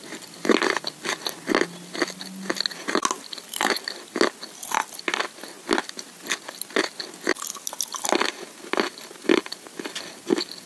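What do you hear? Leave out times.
Close-miked chewing of a dry, crunchy mouthful with the mouth closed, in chalk-and-clay eating ASMR.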